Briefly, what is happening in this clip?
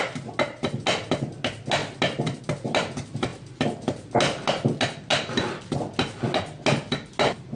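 Wooden pestle pounding in a clay mortar.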